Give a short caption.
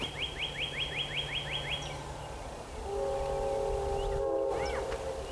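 Approaching Amtrak passenger locomotive's air horn sounding.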